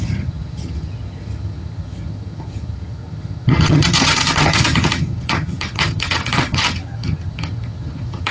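A phono stylus, an Audio-Technica AT95 cartridge, setting down on a vinyl LP: a sudden thump about three and a half seconds in, a second or so of rushing noise, then scattered crackles and pops from the record's lead-in groove, all over a low steady hum from the tube amplifier.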